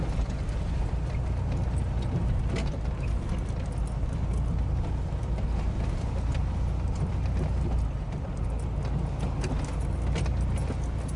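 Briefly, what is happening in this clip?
Inside a vehicle's cab driving slowly over a rough, rutted dirt track: the engine runs steadily at low speed, with frequent clicks and rattles as the cab jolts.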